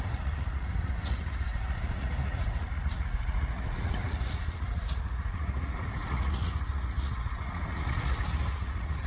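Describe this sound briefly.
KAMAZ truck's V8 diesel engine running under load as the truck pulls a loaded trailer through deep snow, a steady deep rumble.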